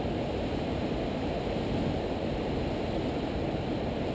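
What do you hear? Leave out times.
Steady, loud rush of water being pumped up and over the FlowBoarder's sheet-wave ride surface, a constant low-pitched noise without change.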